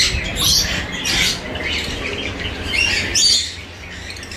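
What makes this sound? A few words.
parrot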